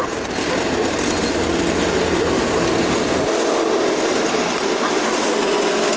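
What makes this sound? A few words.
diesel locomotive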